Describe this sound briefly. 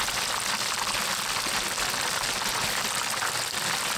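Battered strips deep-frying in a wide pan of hot oil.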